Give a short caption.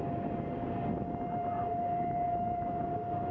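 Whistle of the 141R 840 steam locomotive sounding one long steady blast over the running noise of the moving train and wind on the microphone.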